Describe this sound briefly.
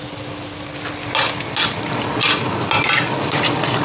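A utensil clinking and scraping against a pan as food is stirred, in quick irregular clicks, over a faint sizzle of frying.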